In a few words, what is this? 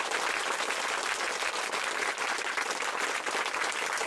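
applause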